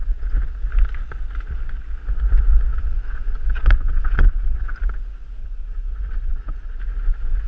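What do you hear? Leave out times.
Mountain bike riding down a rough gravel trail: wind rumbling on the action camera's microphone, a steady high buzz, and frequent sharp knocks and rattles as the bike runs over stones and bumps.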